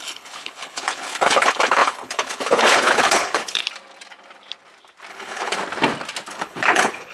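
Footsteps crunching and crackling over a thick layer of dried bird droppings and loose wood debris, in several uneven bursts.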